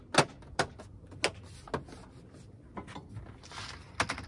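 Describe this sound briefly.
Plastic tailgate trim panel being pressed and snapped into place by hand: a run of sharp, irregular clicks and knocks as its clips and edges seat around the lip of the trim.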